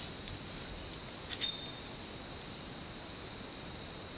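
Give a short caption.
Night-time insect chorus of crickets, a steady high-pitched trilling that fills the background without pause.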